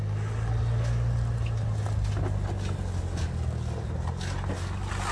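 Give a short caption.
An engine idling steadily, a low, even hum.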